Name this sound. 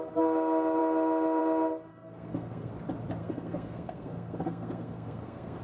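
train horn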